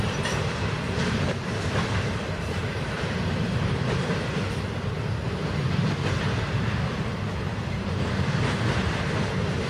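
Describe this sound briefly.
Canadian Pacific freight train of double-stacked intermodal containers rolling past, a steady loud rumble and clatter of steel wheels on the rails.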